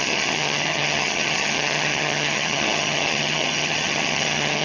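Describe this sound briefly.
Twin jet engines of a Swissair Airbus airliner at taxi power as it rolls past, a steady hiss and whine with a thin high tone.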